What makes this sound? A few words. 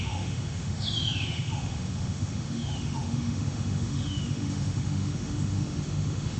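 bird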